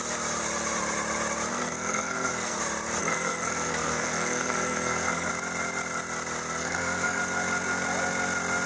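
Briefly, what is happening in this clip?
Jiffy propane ice auger's small engine running.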